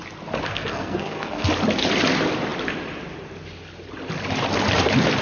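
Water sloshing in a sewer, splashing in uneven surges with a lull about three and a half seconds in before it swells again.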